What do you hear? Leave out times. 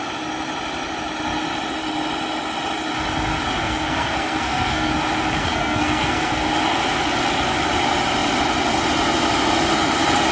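Case IH Quadtrac 540 tracked tractor's diesel engine running under steady load as it pulls a six-furrow plough through the soil. Its steady drone grows louder throughout as the tractor comes closer.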